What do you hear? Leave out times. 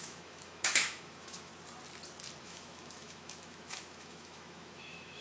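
Foil baseball-card pack wrappers crinkling and tearing as packs are opened, with cards being handled in between: a run of short, scattered crackles.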